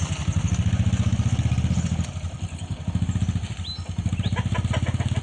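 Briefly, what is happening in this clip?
Small motorcycle engine running with a pulsing rumble as it rides off and fades away.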